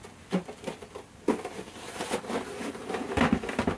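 Handling noise from a plastic Xbox One console case being turned over and set down: scattered light knocks and taps among quieter rubbing, with a sharper knock about one and a half seconds in and a few more near the end.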